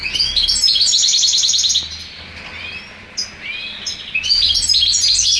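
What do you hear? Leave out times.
Caged finch singing.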